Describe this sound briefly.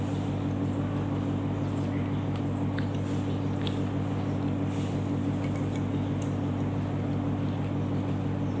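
A steady low mechanical hum, unchanging throughout, with a few faint clinks of a metal spoon against a china plate.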